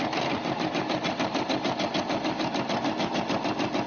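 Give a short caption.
Brother SE425 embroidery machine stitching a design, its needle running at a steady, rapid, even rate while the hoop moves the fabric.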